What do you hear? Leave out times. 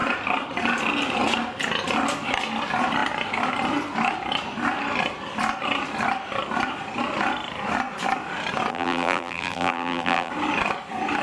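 Many confined pigs squealing at once, a loud, continuous din, with frequent sharp clanks through it.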